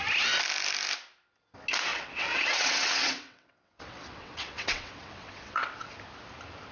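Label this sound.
power tool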